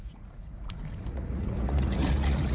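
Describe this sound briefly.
Kayak on the water.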